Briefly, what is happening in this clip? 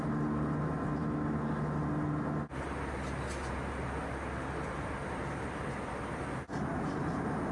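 Steady airliner cabin noise in flight: the engines and the rush of air past the fuselage.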